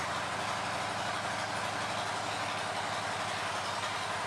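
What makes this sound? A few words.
motorcycle engine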